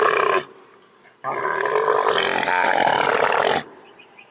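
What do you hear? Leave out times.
Camel calling: loud, rough, pitched bellows with a wavering pitch.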